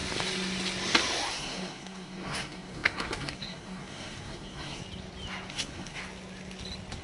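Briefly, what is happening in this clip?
An African elephant browsing on a tree: scattered snaps and rustles of twigs and leaves as it pulls at branches.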